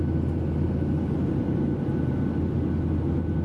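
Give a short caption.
Steady cabin drone of a Boeing 737 airliner in flight: engine and airflow noise heard from a window seat.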